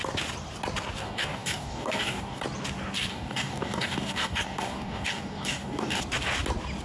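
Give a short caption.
Tennis rally on a clay court.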